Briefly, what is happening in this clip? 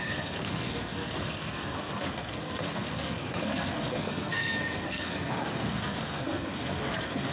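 Freight cars, covered hoppers and tank cars, rolling past on steel wheels, clicking over rail joints.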